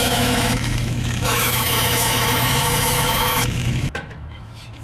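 A power tool cutting the lip off an old diesel fuel filler funnel: two steady cutting runs of about two seconds each with a short break between, stopping about three and a half seconds in. A single sharp knock follows near the end.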